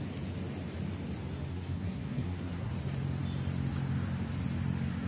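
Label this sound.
engine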